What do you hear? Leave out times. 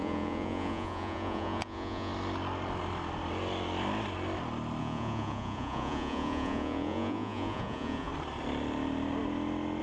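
Enduro dirt bike engine being ridden over a rough trail, the revs rising and falling again and again as the throttle is opened and closed.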